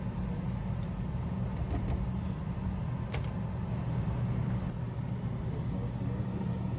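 Shrimp and vegetables simmering in coconut milk in a metal pan, giving a few faint pops and clicks over a steady low kitchen hum.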